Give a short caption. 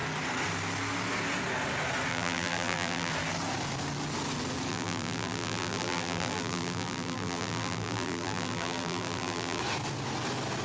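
Figure-eight race cars' engines running and revving together, a loud, constant din with the engine notes shifting up and down.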